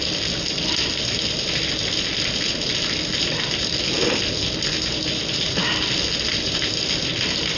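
Heavy rain falling on pavement in a thunderstorm, a steady hiss with a few sharper ticks.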